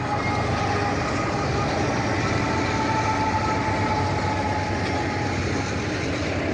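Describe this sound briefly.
Diesel freight locomotives approach.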